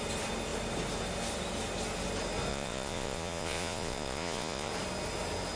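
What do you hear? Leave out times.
Interior of a Kawasaki C151 metro car standing at a station, with a steady hum running throughout.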